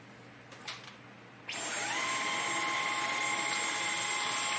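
Dyson V11 cordless stick vacuum switched on about one and a half seconds in: its motor spins up with a brief rising whine, then runs at a steady high whine. A few light clicks come before it.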